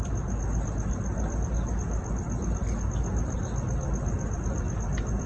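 A cricket chirping: a steady, high, rapidly pulsing trill that never stops, over a low steady background rumble. A few faint clicks are scattered through it.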